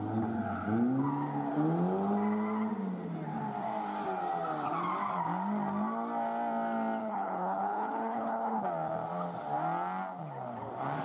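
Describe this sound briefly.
Competition cars driven flat out through a cone slalom: the engines rev up and drop back again and again as they swing between the cones, with tyres squealing.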